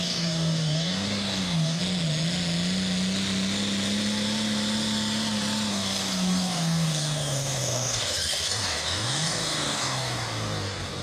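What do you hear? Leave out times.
Case IH 7240 Limited Pro Stock pulling tractor's turbocharged diesel engine running hard under load down the track.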